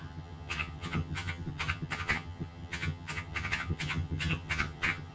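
Keys of a desk calculator with round, typewriter-style keycaps pressed one after another: about eighteen sharp clicks in quick, irregular runs as a column of figures is added up.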